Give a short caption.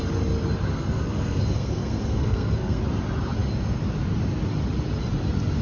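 Steady low rumble of distant city traffic, with wind on the microphone.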